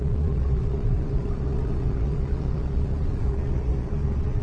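Steady low rumble of outdoor city noise, with a constant mid-pitched hum.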